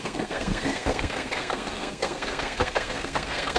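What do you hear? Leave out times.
Mountain bike descending a loose, rocky trail: tyres crunching over gravel and stones, with frequent clattering knocks from the bike.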